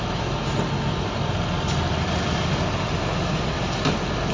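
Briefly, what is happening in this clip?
Steady low rumble of a bus engine running.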